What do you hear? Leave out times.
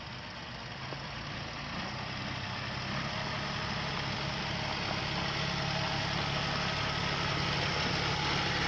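A 2018 Massey Ferguson 1736 compact tractor's diesel engine runs steadily as the tractor drives closer, growing louder.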